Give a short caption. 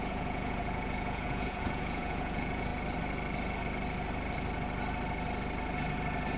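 A steady engine-like hum with several held tones, unchanging in level.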